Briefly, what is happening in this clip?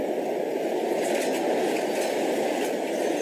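Steady, loud rumbling noise.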